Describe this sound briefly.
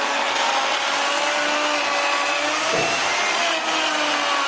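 Handheld circular saw running continuously as it cuts through a structural insulated panel's OSB skin and foam core, its motor tone dipping slightly and recovering several times as the blade takes the load.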